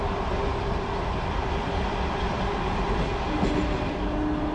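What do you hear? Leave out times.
Electric multiple unit (EMU) local train running at about 90 km/h, heard from inside at its open doorway: a loud, steady rumble of wheels on rail.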